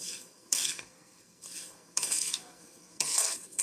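Steel spoon scraping and stirring a dry, grainy mix of roasted semolina, coconut and sugar around a wide pan, in about five strokes.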